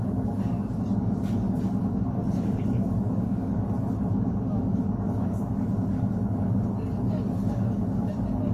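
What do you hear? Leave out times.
Steady rumble and hum of an ER9-series electric multiple unit running along the line, heard from inside the passenger carriage, unchanging throughout.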